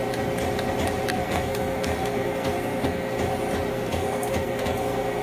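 Yang CK-2A CNC turning center running under power, a steady machine hum with light scattered ticks and one sharper click near the end.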